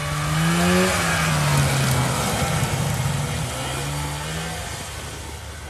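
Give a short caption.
Vintage John Deere 340 snowmobile's two-stroke engine running at changing throttle, its pitch rising and falling as it revs. It fades as the sled rides away.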